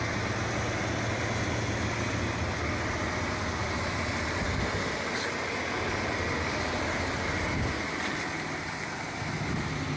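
A Chevrolet Silverado 2500HD's Duramax diesel V8 idling steadily.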